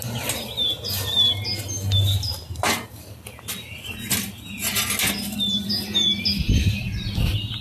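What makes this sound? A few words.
chainsaw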